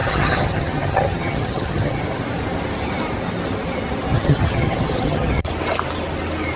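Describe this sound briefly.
Insects buzzing steadily in the background as a continuous high drone.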